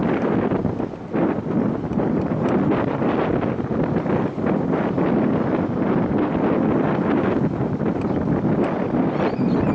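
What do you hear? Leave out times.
Wind buffeting the camera's microphone in gusts, a loud rushing noise that drops away briefly a few times.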